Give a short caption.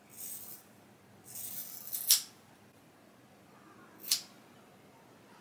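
Scissors cutting through wig hair.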